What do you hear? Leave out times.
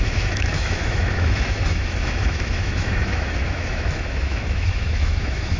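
Steady wind buffeting the microphone over the rush of water along the hulls of a Weta trimaran under sail.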